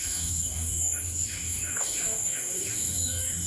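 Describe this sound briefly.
Tropical forest ambience: a steady high-pitched insect drone, with series of short repeated chirps and a faint low hum underneath.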